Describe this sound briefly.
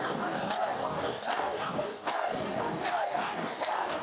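A large crowd of men shouting together in matam.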